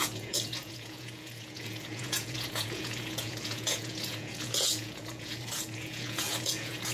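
A metal utensil scraping and clinking against the inside of a stainless steel pot in irregular strokes as mac and cheese is stirred, with the loudest clink a little past halfway.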